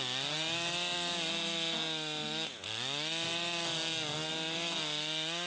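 Two-stroke chainsaw running hard while cutting through lake ice. Its engine note sags sharply twice, just after the start and again about halfway through, then climbs back to full revs each time.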